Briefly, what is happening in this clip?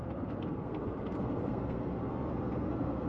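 Semi-truck driving at highway speed: a steady engine hum with road noise.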